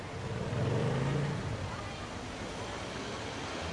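City street traffic: a motor vehicle passes, loudest about a second in, over a steady background of road noise, with voices mixed in.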